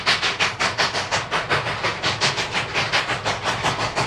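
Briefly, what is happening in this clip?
Two K36 2-8-2 narrow-gauge steam locomotives working hard in tandem up a 4% grade.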